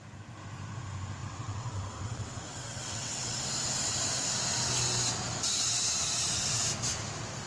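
Intercity coach bus passing close on a bend, its diesel engine rumble growing louder as it nears. About five seconds in, a sharp hiss of released air from the bus's air system cuts in, then stops abruptly about a second and a half later.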